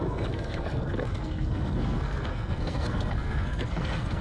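Water lapping against a fishing kayak's hull with steady wind rumble on the microphone. A few faint clicks come through, about a second in and again near the end.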